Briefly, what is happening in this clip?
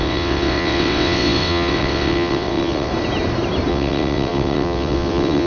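Boeing 777's twin jet engines at takeoff thrust.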